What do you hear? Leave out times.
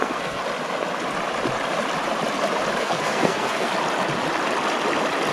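Shallow river running over rocks and through a small riffle.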